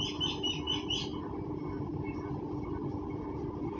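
A bird chirping: a quick run of short high chirps in the first second or so, over a steady low hum.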